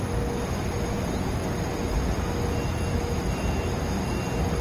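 Steady outdoor rumble of a rail yard and construction site, with a faint tone that keeps switching on and off.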